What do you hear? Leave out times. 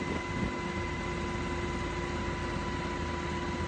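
Helicopter in flight, heard from on board: a steady engine and rotor noise with a constant high-pitched whine.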